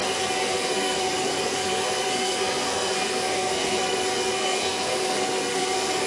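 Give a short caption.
HP Designjet 5000ps large-format printer sitting with a finished print, its fans humming steadily while it waits to cut the sheet.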